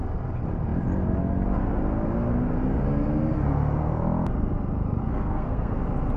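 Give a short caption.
TVS Apache RR 310 single-cylinder motorcycle engine running at road speed, heard from on the bike under a steady rush of wind noise.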